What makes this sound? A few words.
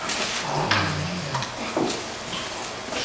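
human voice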